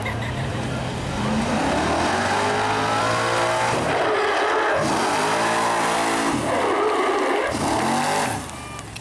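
Vintage fire truck's engine revving up and down hard several times, then dropping away suddenly about a second before the end.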